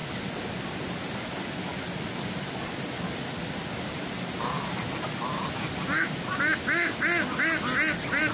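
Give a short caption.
Ducks quacking.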